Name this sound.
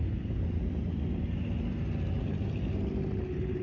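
motorcycles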